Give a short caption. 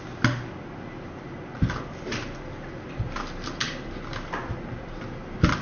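Irregular clacks and clicks from a mechanical keyboard as keycaps are pressed onto its switches and the keys are pressed down, a few at a time rather than steady typing.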